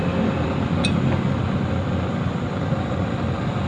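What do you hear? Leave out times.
Steady low mechanical rumble, with a few light clicks scattered through it.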